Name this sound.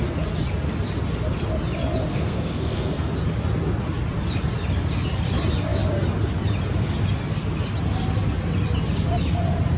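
animal chirps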